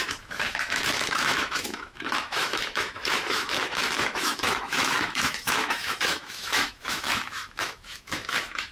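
A paper mailing envelope crinkling and rustling as it is handled and cut open with scissors: dense, irregular crackling, with a brief lull about seven and a half seconds in.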